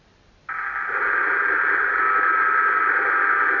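Steady hiss of a recorded telephone line, cutting in suddenly under a second in, with a faint steady tone or two in it.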